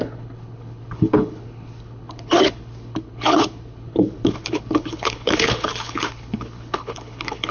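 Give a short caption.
Upper Deck Premier hockey card box and foil pack being handled and cut open: foil and cardboard crinkling and tearing, with many short clicks and knocks.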